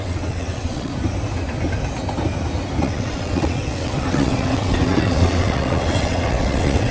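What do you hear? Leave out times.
Freight train passing: a deep diesel locomotive rumble.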